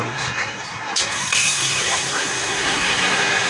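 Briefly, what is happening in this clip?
Indistinct voices over a steady low hum.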